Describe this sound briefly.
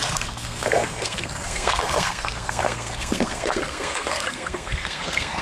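Kayak paddle blades dipping into calm water.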